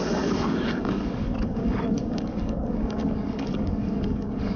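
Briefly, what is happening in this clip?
Small waves lapping against a kayak hull.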